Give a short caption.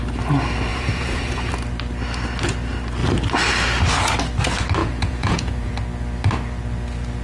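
A pry tool worked under the edge of a heated Samsung Galaxy phone's front glass: scattered sharp clicks and ticks.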